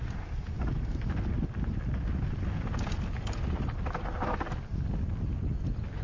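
Wind buffeting a helmet camera's microphone as a mountain bike runs down a dirt and gravel trail, with tyre crunch and rattling clicks from stones and the bike, and a harsher scraping burst about four seconds in.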